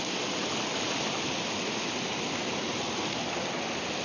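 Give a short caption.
Steady rushing of a fast-flowing, turbulent river running in rapids, an even hiss of water.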